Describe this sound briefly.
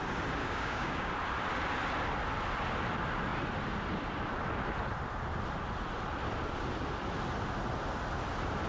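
Car driving at a steady speed on an asphalt road: tyre and engine noise inside the car, an even rumble that holds steady throughout.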